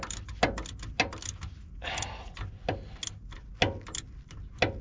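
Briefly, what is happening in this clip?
Socket ratchet clicking in short, uneven strokes, with light metal clinks, as fasteners on a replacement starter motor are tightened.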